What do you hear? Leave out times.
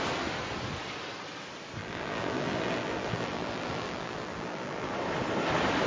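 Sea waves breaking on a sandy beach and washing up the shore.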